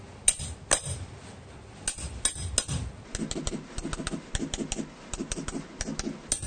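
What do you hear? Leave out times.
Sharp metal strikes on a lathe spindle shaft as it is driven through a grease-packed ball bearing: a few separate hits.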